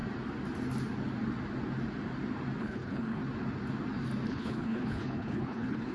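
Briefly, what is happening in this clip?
Steady low mechanical hum, with faint light clicks now and then.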